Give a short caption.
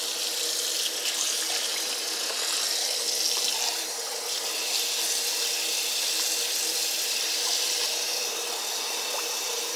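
Kitchen tap running into a plastic basin of water while hands rinse raw chicken pieces.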